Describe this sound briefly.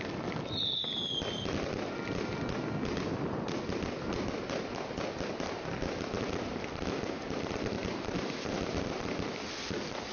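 Aerial fireworks going off nonstop: rockets and shells making a dense, rapid crackle of many small bangs and pops.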